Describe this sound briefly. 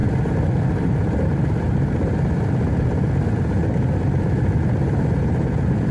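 BMW R1100RT's 1085 cc boxer-twin engine running steadily as a low, even rumble.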